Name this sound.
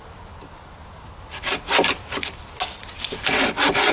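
hand saw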